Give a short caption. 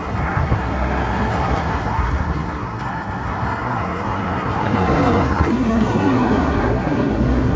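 Heavy road traffic of medium and large diesel trucks passing close by one after another: engine rumble and tyre noise on asphalt, swelling and fading as each truck goes past.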